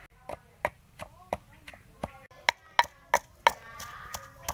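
Wooden pestle pounding fresh green leaves in a clay mortar, a steady beat of about three knocks a second, each with a brief ring from the bowl. The knocks grow louder about halfway through.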